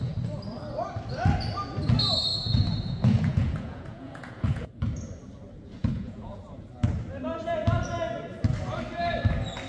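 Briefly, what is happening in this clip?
A basketball game on a hardwood gym floor: the ball bouncing and thudding, with voices of players and spectators echoing through the hall.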